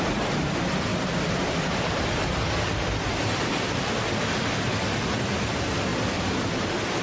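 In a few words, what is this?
waterfall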